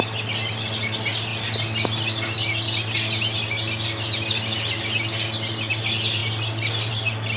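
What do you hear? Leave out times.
A flock of 13-day-old chicks peeping continuously, many high chirps overlapping with no pause, over a steady low hum.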